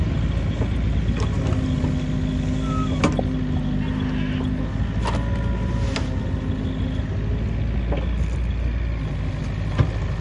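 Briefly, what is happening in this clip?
Mini excavator's diesel engine running steadily while its hydraulics work the boom and grab bucket, with several sharp metal clanks.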